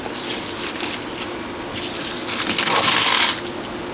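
Rustling and crackling of chopped raw greens and cabbage leaves being handled and pushed into a pressure cooker pot, faint at first and loudest in a burst about three seconds in.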